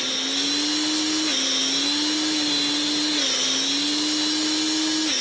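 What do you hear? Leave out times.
Personal blender: a few clicks and clatter as the cup is seated on the base.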